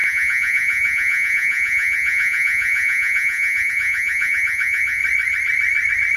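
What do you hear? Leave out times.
Building alarm sounder going off: a loud, steady, high-pitched tone with a fast pulsing flutter. It appears to have been set off with a staff panic button.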